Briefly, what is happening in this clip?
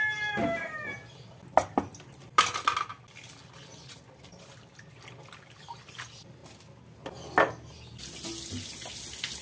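Kitchen prep clatter: a cleaver and hands knocking on a plastic cutting board and an aluminium pot and dishes clanking against a steel sink, with a few short spells of running water.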